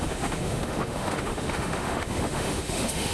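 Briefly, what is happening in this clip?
Passenger train running steadily as it climbs a steep ghat gradient, heard from an open coach doorway: a loud, continuous rumble of wheels on rails mixed with wind on the microphone.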